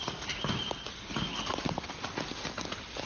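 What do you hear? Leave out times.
Hoofbeats of a young piebald mare cantering and jumping under a rider on wet sand.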